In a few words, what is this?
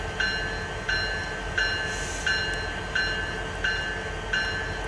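bell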